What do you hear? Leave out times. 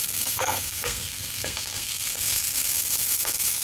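Herring fillets sizzling skin-side down in hot oil and butter in a frying pan.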